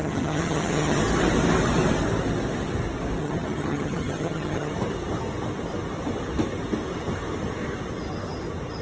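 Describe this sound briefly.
Passenger train pulling into a station behind a WDM-3A diesel locomotive.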